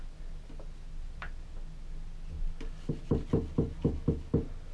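Hands working wet tint film over a plastic car headlight: a quick run of about seven short taps, roughly five a second, about three seconds in, over a low steady hum.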